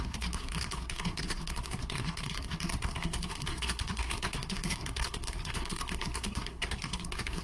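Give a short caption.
Fast, continuous typing on a Keychron K3 low-profile mechanical keyboard with Keychron low-profile optical White switches: a dense, irregular run of key clacks, a little rattly.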